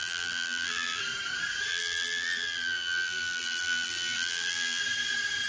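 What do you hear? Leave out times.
Inductrix FPV micro quadcopter flying, its four tiny brushed motors and ducted propellers making a steady high whine.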